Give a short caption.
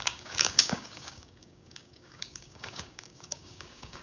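Plastic wrapping being peeled and torn off a 5 Surprise Mini Brands capsule ball, in scattered bursts of crinkling and tearing with small clicks between and short pauses.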